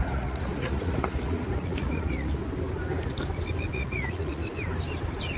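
Small birds chirping, a run of short calls and quick downward-sliding notes repeating, over a faint low rumble.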